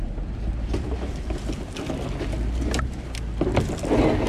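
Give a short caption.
Jeep Gladiator pickup driving off-road in snow: a steady low engine and tyre rumble with scattered knocks and bumps.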